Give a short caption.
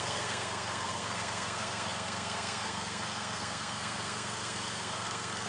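Vezdekos TS 1000 walk-behind weed mower with its small petrol engine running steadily under load while its 1-metre deck cuts tall grass and weeds.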